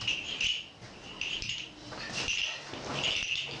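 A man laughing off-camera in short, high, wheezy bursts, about one a second.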